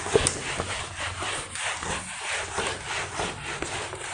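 Whiteboard eraser wiped in repeated strokes across a whiteboard, a quiet rubbing swish about twice a second.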